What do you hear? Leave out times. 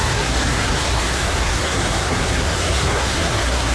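Seljalandsfoss waterfall, a steady unbroken rush of falling water with a deep rumble underneath.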